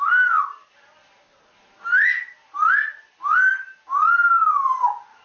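African grey parrot whistling: two short notes, then three quick rising whistles and a longer note that rises and then falls away.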